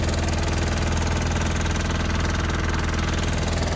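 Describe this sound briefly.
Forest fire burning close by.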